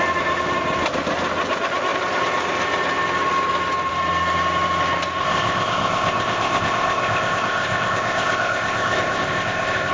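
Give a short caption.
Tractor engine running steadily under load while driving a Valentini Skorpion mulcher as its rotor shreds brush and saplings; a low drone with a steady high whine over it.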